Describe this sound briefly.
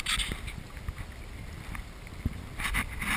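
Water splashing and trickling around a kayak moving through calm water.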